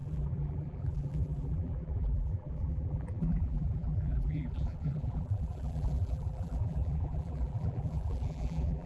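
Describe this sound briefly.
Steady low rumble of a car driving slowly, heard from inside the cabin, its tyres running over a wooden bridge deck.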